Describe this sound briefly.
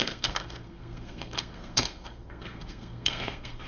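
Carbon-fibre drone frame plates clicking and clacking as they are handled and set down on a cutting mat: irregular light taps.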